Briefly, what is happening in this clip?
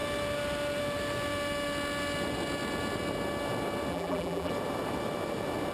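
Multiplex EZ Star model plane's electric motor and propeller running steadily in flight, a droning whine over wind noise, heard from a camera on the plane.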